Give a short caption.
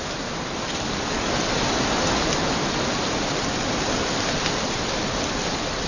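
Wind blowing through trees.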